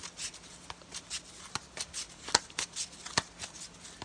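A deck of tarot cards being shuffled by hand: faint, irregular soft clicks and flicks of card against card.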